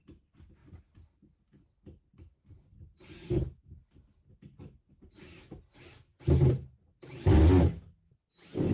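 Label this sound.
cordless drill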